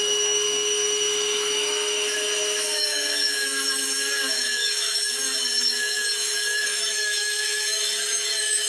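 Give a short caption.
Milwaukee 2522-20 M12 Fuel 3-inch cordless cutoff saw running at a steady high whine, with the grinding of its wheel cutting into ceramic tile in two long passes, while the compact vacuum draws dust through the hose on its shroud.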